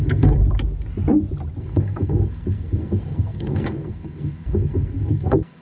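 A low rumble of water and wind around a fishing kayak at sea, with scattered knocks and clicks of rods and gear being handled aboard. The rumble cuts off abruptly shortly before the end.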